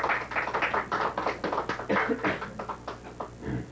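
A small group of people clapping their hands, the claps thinning out and stopping near the end.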